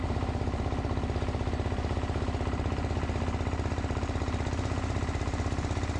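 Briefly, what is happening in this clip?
Small wooden boat's engine running steadily under way, a low pulsing drone over a rush of wind and water.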